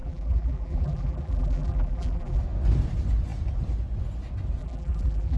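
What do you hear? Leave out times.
City bus driving along: a steady low rumble of engine and tyres, with scattered creaks and rattles from the bus body.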